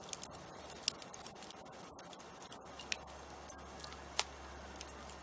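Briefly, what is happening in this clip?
Wood fire crackling, with scattered sharp pops.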